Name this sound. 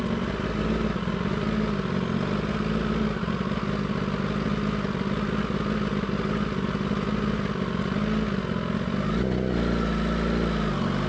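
motorcycle engine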